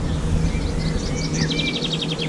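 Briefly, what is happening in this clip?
Birds chirping and trilling in the trees over a steady outdoor background.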